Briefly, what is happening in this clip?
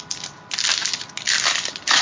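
Trading-card pack wrappers being torn open and crumpled by hand, in irregular crinkling bursts with short quiet gaps between them.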